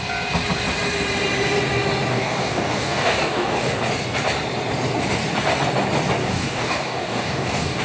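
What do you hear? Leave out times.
Electric locomotive and a long freight train of container wagons passing close by: a loud steady rumble with the wheels clicking in a regular rhythm over the rail joints.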